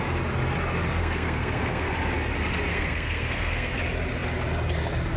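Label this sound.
jeep engine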